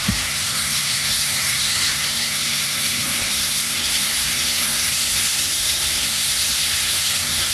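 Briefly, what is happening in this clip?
Hot-water carpet extraction wand working across carpet: a steady rushing hiss of vacuum suction and spray, with a steady low machine hum underneath.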